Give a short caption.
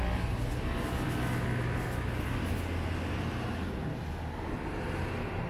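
Road traffic: a motor vehicle's engine running close by, a steady low hum over traffic noise.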